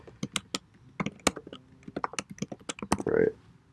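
Typing on a computer keyboard: a quick, uneven run of key clicks that stops about three seconds in.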